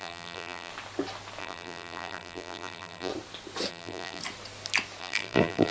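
A person drinking from an energy drink can: soft sips and swallows, then a few louder clicks and knocks near the end.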